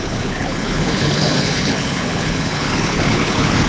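A car passing slowly on the street, its engine and tyres making a low rumble that grows louder near the end.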